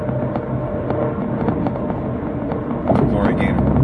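Steady low hum of road and engine noise inside a moving car's cabin. A man's voice comes in about three seconds in.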